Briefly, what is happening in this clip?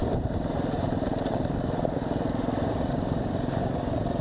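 Off-road motorcycle engine running steadily while the bike rides down a rocky dirt track.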